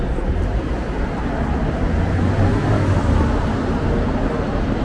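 City street traffic: a low vehicle rumble that swells in the middle, over steady street noise.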